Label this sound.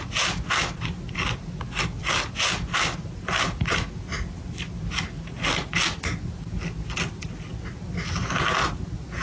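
palette knife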